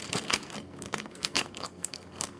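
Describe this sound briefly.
Rummaging through makeup items in search of an eyeliner pencil.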